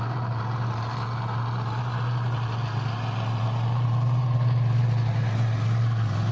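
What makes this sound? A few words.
truck engine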